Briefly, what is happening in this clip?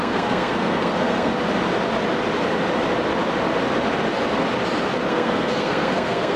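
Carrier 5H-120 twelve-cylinder open-drive reciprocating refrigeration compressor running in a ship's machinery space: loud, steady mechanical noise with a steady hum, and a few faint ticks now and then.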